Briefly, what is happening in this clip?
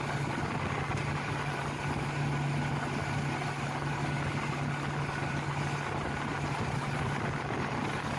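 Suzuki outboard motor running steadily at cruising speed.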